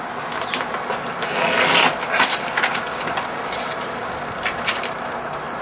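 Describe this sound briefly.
Pencil scratching along a straight edge on the wooden underside of a cabinet, marking a line in a few short strokes with faint room tone between them.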